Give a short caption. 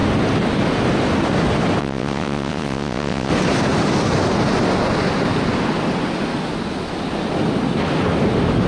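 Shallow surf washing and foaming over a reef flat, with wind buffeting the microphone.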